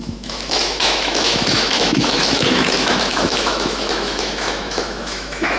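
Audience applauding: a dense patter of clapping that starts about a second in and tapers off near the end.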